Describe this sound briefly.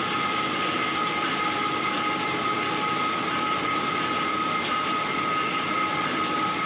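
Locomotive running steadily at speed, heard from inside the cab: a loud, even rumble with a steady high whine over it.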